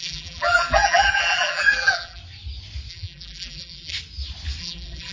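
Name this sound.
rooster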